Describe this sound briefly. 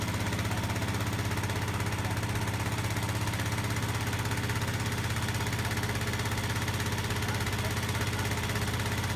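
Small air-cooled single-cylinder petrol engine on a wooden long-tail river boat, running steadily under way as it drives the propeller shaft.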